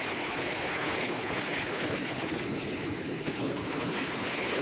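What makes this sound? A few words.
ocean waves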